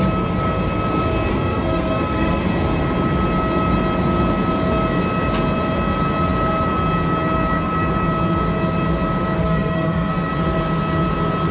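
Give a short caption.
Jet airliner turbine running at the stand: a steady high whine over a constant rumble, with fainter higher tones slowly falling in pitch.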